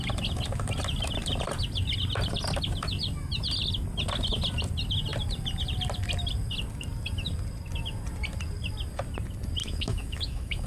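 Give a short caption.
A group of young domestic chicks peeping: many short, high chirps overlapping without a break, with an occasional sharp tap.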